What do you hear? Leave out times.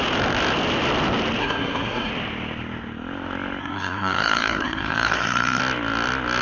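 Suzuki DR-Z400's single-cylinder four-stroke engine running loud under hard throttle, its pitch rising and falling again and again.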